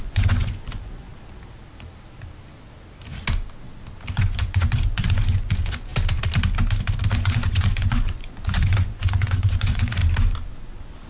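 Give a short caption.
Typing on a computer keyboard in quick runs of clicks.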